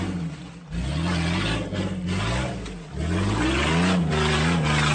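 Off-road 4x4's engine revving hard in repeated throttle bursts, with brief dips about a second in and again about three seconds in. In the last two seconds the revs climb higher and hold.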